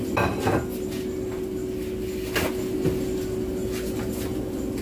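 A few light knocks and clicks of a plate and utensils being handled, the loudest about half a second in, over a steady hum.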